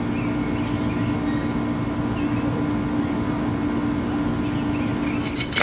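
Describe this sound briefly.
Insects chorusing outdoors: a steady, high-pitched drone.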